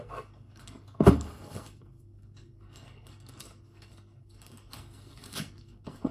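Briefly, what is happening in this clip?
A parcel being opened by hand: packaging tearing and rustling.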